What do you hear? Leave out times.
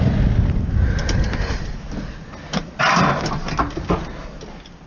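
A car's rear hatch is opened and scrap metal in the cargo area is shifted by hand.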